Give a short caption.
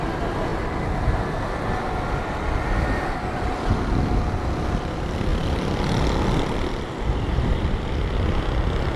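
Busy city street traffic: the steady rumble of cars, buses and trucks running and passing close by.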